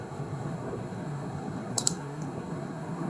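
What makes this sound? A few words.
computer mouse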